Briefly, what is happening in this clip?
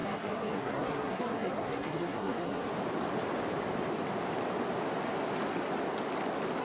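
Ocean surf washing in among shoreline rocks: a steady rush of water with no distinct breaks.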